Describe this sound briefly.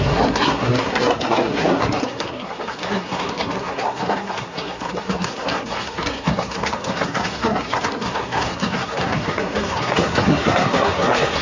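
Concrete plant machinery running with a steady rumble and rattle.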